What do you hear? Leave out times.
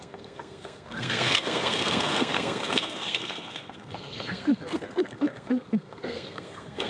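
Sailcloth flapping and rustling as a sail is lowered at the mast.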